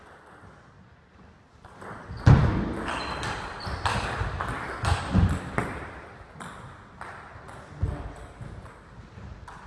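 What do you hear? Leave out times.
Table tennis ball clicking off bats and table in rallies.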